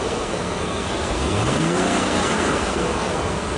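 Street traffic noise, with a vehicle engine rising in pitch as it accelerates about one and a half seconds in, then holding steady.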